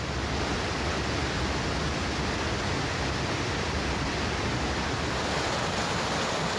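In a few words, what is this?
stream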